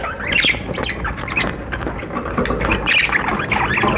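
Budgerigar squawking close to the microphone: two loud squawks, about half a second in and again about three seconds in, with softer chattering between them.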